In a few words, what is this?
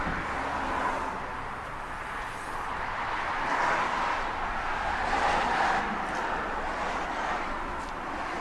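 car tailgate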